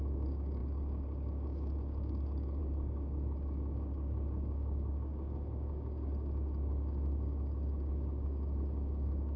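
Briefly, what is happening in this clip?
Cummins ISL9 inline-six diesel of a New Flyer Xcelsior XD40 city bus idling steadily.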